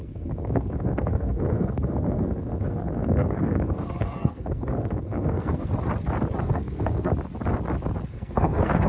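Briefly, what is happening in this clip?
Wind buffeting the microphone in a loud, gusting rumble.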